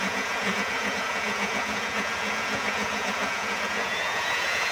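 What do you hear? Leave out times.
Rig-mounted electric diamond core drill running as its water-fed core bit cuts into a concrete slab, its motor giving a steady whine.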